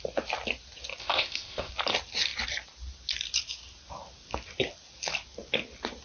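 Flaky pastry being torn apart, then bitten and chewed close to the microphone: a dense run of crisp crackles and crunches, several a second.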